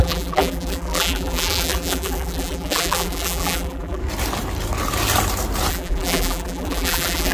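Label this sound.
plastic bag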